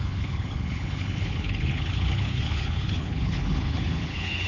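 Road traffic with motor vehicle and scooter engines running close by: a steady low rumble with a hiss of tyres and road noise. A thin high steady tone sets in near the end.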